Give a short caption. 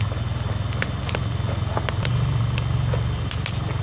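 ATV (four-wheeler) engine running as a steady low hum, with scattered sharp clicks over it.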